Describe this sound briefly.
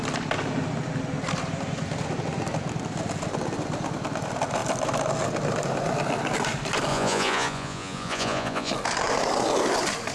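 Skateboard wheels rolling over stone paving: a steady, loud grinding rush, broken by occasional sharp clacks of the board.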